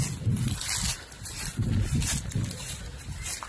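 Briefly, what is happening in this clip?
Footsteps and rustling through tall grass and undergrowth, with many short irregular crackles.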